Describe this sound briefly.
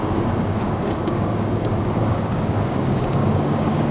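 Steady engine and tyre noise heard from inside a vehicle driving on a wet road.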